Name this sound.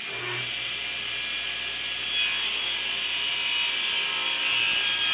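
table saw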